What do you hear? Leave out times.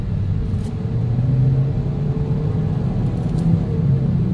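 The 2017 Chevy Cruze hatchback's turbocharged four-cylinder engine is heard from inside the cabin under hard acceleration.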